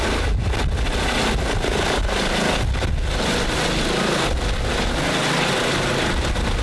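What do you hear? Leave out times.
Eurocopter EC135 rescue helicopter running at full rotor speed with a high turbine whine that rises in pitch.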